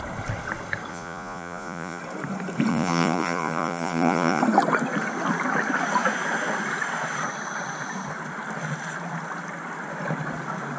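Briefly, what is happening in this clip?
Scuba diver breathing through a regulator, heard underwater.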